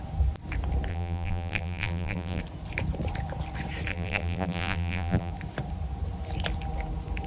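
A cat chewing and biting into a raw whole chick: irregular small clicks and crunches of teeth working through the chick's flesh and bones, over a low steady hum.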